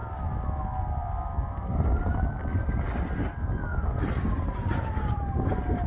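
Emergency vehicle siren wailing, its single tone slowly falling, rising and falling again over several seconds, over a steady low rumble.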